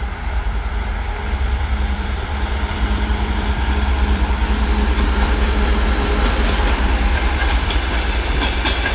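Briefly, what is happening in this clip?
TEP70 passenger diesel locomotive's 16-cylinder diesel engine running as it approaches and passes.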